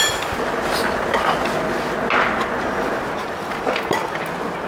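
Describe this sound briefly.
Metal tyre levers clinking against the wheel rim and tyre-changer stand while a knobby enduro tyre's bead is levered onto the rim.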